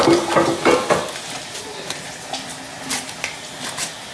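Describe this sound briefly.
Light handling noise from handmade toys being fitted back into their cases.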